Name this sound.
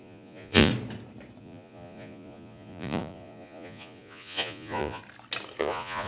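spoon and pot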